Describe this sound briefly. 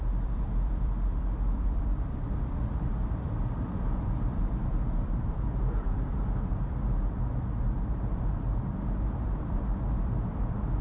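Car driving at motorway speed on a wet road, heard from inside the cabin: a steady low rumble of tyres and engine.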